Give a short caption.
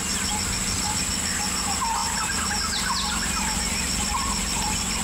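Steady high-pitched shrilling of insects with scattered short chirps.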